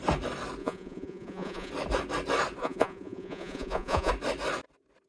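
Kitchen knife cutting bacon into small pieces on a wooden cutting board: irregular strokes and scrapes of the blade against the wood. The sound cuts off suddenly near the end.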